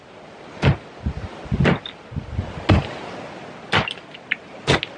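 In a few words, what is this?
sledgehammer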